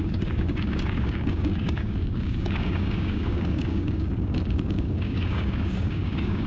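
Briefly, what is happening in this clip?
Wind buffeting an action camera's microphone as a mountain bike rides down a dirt trail.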